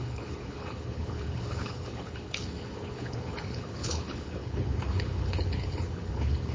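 Close-miked chewing of a mouthful of oven-baked instant noodles with sausage, with two sharp clicks along the way. Near the end come gulps of a drink from a glass.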